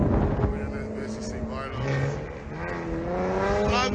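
Car engines running: a loud rushing noise fades in the first second, then steady engine tones, with one engine note rising near the end as it revs up.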